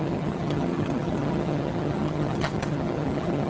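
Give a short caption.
Boeing 787-8 airliner cabin noise during the climb after takeoff: a steady, loud rush of engine and airflow, with a few sharp clicks.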